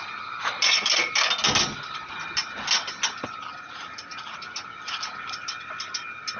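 Clicks and rattles of a metal-framed mesh door being handled, with a louder run of rough clicks and rustling about half a second in, then scattered light ticks; a faint steady high hum underneath.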